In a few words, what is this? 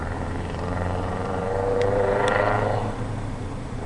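vehicle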